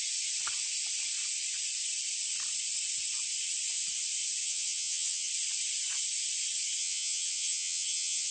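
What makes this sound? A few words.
cicadas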